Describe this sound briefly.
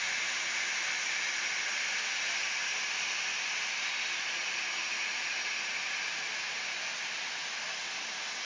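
Jet engines of a Boeing 787 airliner at taxi power.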